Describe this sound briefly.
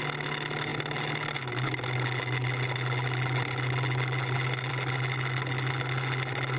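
Motorcycle engine running at a steady cruising speed, with wind and road noise.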